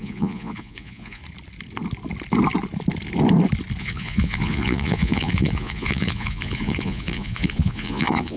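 Underwater sound picked up through an action camera's waterproof housing: a dull, muffled low rumble with scattered clicks and light knocks, nearly quiet for a moment about a second in.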